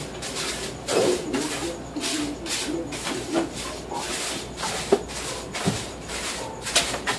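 A broom swept quickly across a kitchen floor: a run of rapid, repeated bristle swishes, about three strokes a second.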